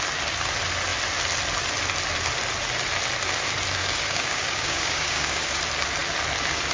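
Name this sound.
frying chicken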